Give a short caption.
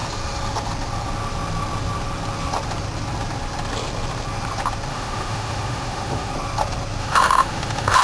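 LEGO Power Functions motor driving a Technic ball-lifting mechanism, a steady whir of gears and linkage.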